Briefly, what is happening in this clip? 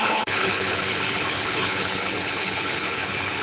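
Electric mixer grinder running at full speed, grinding chopped coconut and tomatoes into a paste.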